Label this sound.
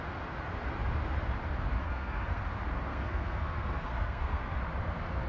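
jet engine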